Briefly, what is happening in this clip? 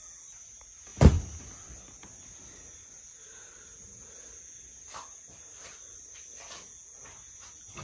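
Crickets chirping steadily at night, with scattered knocks and bumps of movement.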